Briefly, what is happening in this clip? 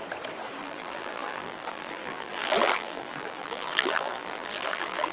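Small lake ripples lapping onto a gravel shore.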